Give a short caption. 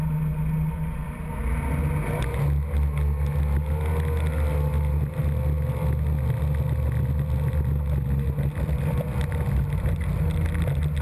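Mercury 2.5 EFI two-stroke V6 racing outboard running hard, loud against the rush of water and wind.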